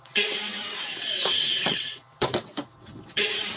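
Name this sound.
miter saw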